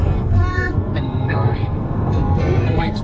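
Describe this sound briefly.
Steady low road and engine rumble inside the cabin of a moving 2016 Mazda CX-5 Grand Touring, with voices over it.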